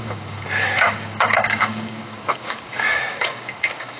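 A series of sharp metallic clicks from a wrench on the front-wheel lug nuts as they are checked for tightness. The loudest click comes about a second in, then a quick cluster of clicks.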